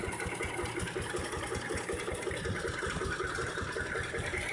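Torotrac S-T21 mini tractor's engine running at steady revs with the sickle-bar mower engaged, its reciprocating knives giving a fast mechanical rattle. A whine rises in pitch over the last couple of seconds.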